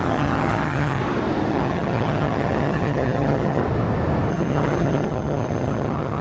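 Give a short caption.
City street traffic: cars and buses passing, with a low engine hum and tyre noise that swell and fade as vehicles go by.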